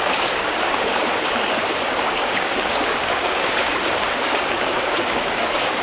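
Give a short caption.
Whitewater river rapids rushing, a steady, even noise of churning water.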